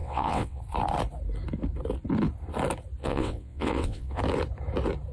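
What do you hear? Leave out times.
Chunks of cornstarch being bitten and chewed.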